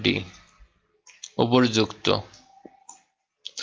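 A man's voice speaking in short phrases, with one sharp computer mouse click a little under three seconds in.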